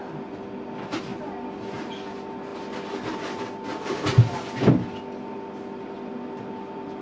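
Steady background hum with a few soft clicks, and two louder knocks about four and a half seconds in.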